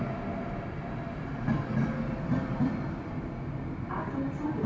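Passenger train running along the track: a steady rolling rumble with wheels clicking over rail joints in pairs of knocks, the clickety-clack of a bogie's two axles.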